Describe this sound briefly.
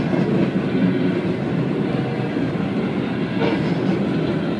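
Coal train cars rolling steadily past on the rails at a grade crossing.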